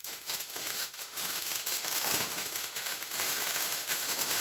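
Clear plastic bags crinkling continuously as hands handle a bag of small sachets of diamond-painting rhinestones.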